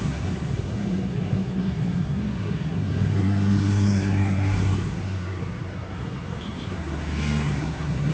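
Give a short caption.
Steady city street traffic: motor scooters and cars drive past one after another, their engines and tyres swelling and fading with each pass.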